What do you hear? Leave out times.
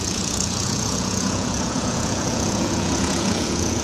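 Go-kart engines running on a circuit.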